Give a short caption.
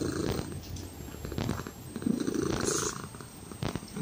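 Domestic cat purring close to the microphone, in slow waves that swell and fade with each breath.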